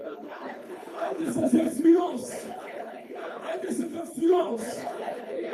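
Several voices praying aloud at once, overlapping so that no words stand out.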